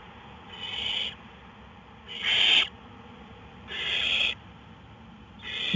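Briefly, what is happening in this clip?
Barn owl nestlings giving repeated hissing 'snore' calls, the food-begging call of barn owl chicks.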